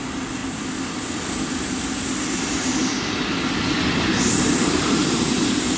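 EF65 electric locomotive running light through the station without stopping: a rumble of wheels and motors that swells to its loudest about four and a half seconds in as the locomotive goes by close at hand. A high hiss over it dips and swings back up as it passes.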